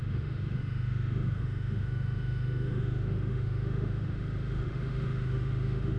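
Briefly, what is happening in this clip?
Motorcycle engine running at a steady, even pace.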